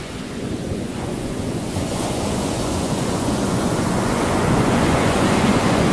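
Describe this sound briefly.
Ocean surf: waves breaking and washing in as a steady rushing noise that swells and fades in three slow surges.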